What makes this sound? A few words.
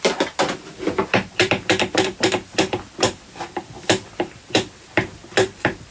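typing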